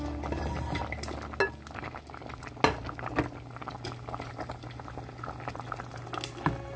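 Coconut curry bubbling at a simmer in a steel pot, with many small irregular pops. A few louder knocks come as carrot chunks are tipped in and moved with a wooden spoon.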